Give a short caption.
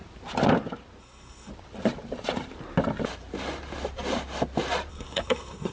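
Wooden boards being handled and split into kindling with a hatchet. First comes an irregular clatter and knocking of wood with one loud thump.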